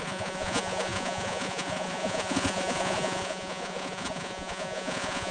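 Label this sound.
waves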